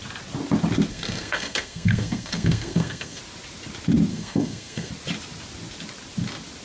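Kittens scuffling at the gap under a door: irregular soft thumps and bumps of paws and small bodies against the door and the tile floor, with light scratching. The loudest thump comes about four seconds in.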